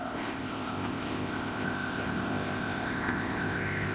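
A car engine running at low speed as the car creeps closer, growing steadily louder.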